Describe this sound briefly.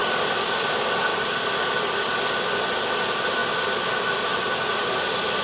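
Harbor Freight horizontal/vertical bandsaw fitted with a diamond blade, cutting through a glass bottle.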